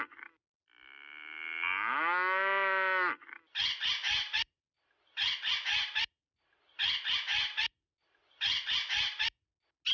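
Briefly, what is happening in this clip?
A run of animal calls.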